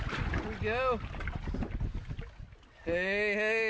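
A person's long, held whoop near the end, after a short exclamation about a second in, as a catfish is landed. Low wind rumble on the microphone underneath.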